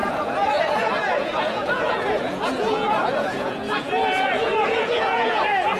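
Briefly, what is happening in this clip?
Crowd chatter at a rugby match: many voices talking and calling out over one another, with no single voice standing out.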